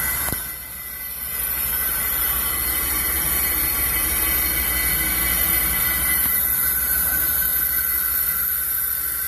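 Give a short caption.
On-car brake lathe spinning a brake rotor on the vehicle's hub while its cutting bits machine the rotor faces: a steady low hum under steady high whining tones.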